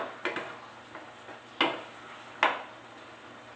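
Wooden spatula stirring a chunky pork menudo in a metal frying pan, scraping through the food a few times and knocking sharply against the pan twice, about one and a half and two and a half seconds in. Under it a steady low hiss of the stew simmering.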